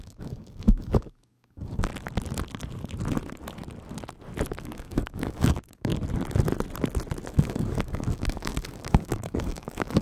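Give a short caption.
A plastic bubble-wrap pouch being squeezed and crumpled in the hands, crinkling and crackling almost without a break.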